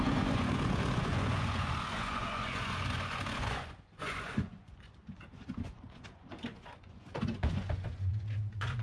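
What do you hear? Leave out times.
Rescue tools working on a car body during a vehicle extrication: repeated metal knocks and clatter.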